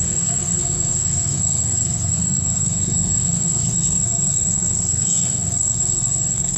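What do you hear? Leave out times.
Steady high-pitched insect drone over a low, even rumble.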